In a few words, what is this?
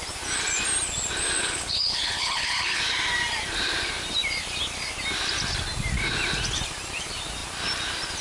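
birds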